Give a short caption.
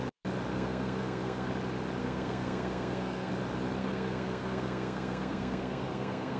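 Paramotor engine and propeller running at a steady cruise in flight, an even drone with wind noise.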